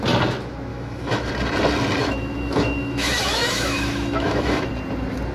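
Hitachi ZX138MF-5G excavator's diesel engine and hydraulics running steadily while its Kesla 25RH harvester head works a eucalyptus log. Several short loud rasping bursts come from the head, with a longer one lasting about a second near the middle.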